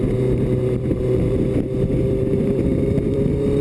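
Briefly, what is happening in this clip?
BMW 2002's four-cylinder race engine, heard from inside the cabin, running hard at steady high revs under way.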